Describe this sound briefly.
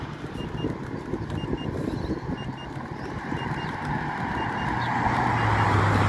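Wind rumble on the microphone and road noise while riding an electric unicycle beside a road.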